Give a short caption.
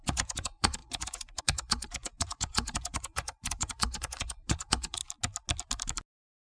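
Fast typing on a computer keyboard.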